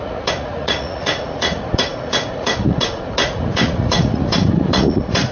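Hand hammer striking a hot railroad-spike tomahawk head on a steel anvil in a steady run of about three blows a second, each blow with a short metallic ring, forging the head's back end.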